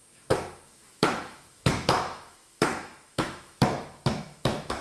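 Hands slapping flat on a tabletop in turn, about ten sharp slaps at an uneven pace, some coming in quick pairs.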